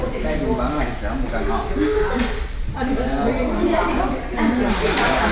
KFC, Jungli City - Chat
In the fast-food chicken restaurant, Zoom H4n + Soundman OKM II